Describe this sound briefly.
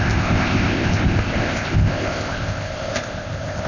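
2001 GMC Sierra 2500HD's V8 engine running loud and close under the open hood.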